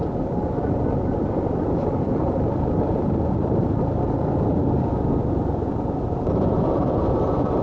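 Suzuki Gixxer SF 155 motorcycle riding along at a steady pace: its single-cylinder engine mixed with a low, even wind rumble on the action-camera microphone, a little louder about two-thirds of the way through.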